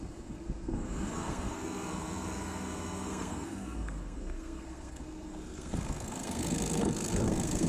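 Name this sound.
diesel engine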